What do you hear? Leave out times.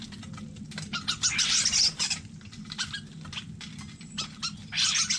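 Common starlings squawking and chattering in repeated bouts of harsh calls and clicks, with wing flaps as birds come and go at the feeder.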